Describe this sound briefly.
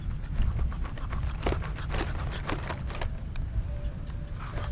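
Knife cutting into a raw stingray's belly laid on dry palm fronds: scattered small clicks and crackles from the blade and the crinkling dry leaves, over a steady low rumble.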